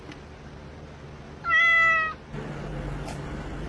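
A cat meows once, a single call of about half a second, level in pitch.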